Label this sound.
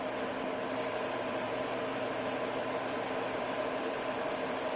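noise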